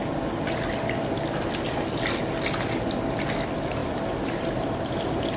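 Beef bone broth thickened with cornstarch pouring in a steady trickle from a glass measuring cup into the broth already pooled in a foil roasting pan. A short sharp click about five and a half seconds in.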